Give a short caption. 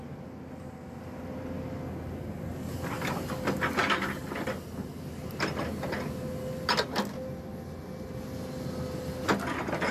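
Crawler excavator's diesel engine running steadily under load, with frequent sharp cracks and knocks as it tears out brush and stumps.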